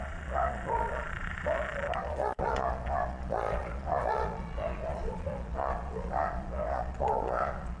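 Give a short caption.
Hens clucking as they forage.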